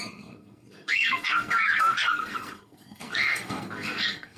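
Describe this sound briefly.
Pet cockatiel whistling in several short warbling phrases of rising-and-falling notes, with brief pauses between them.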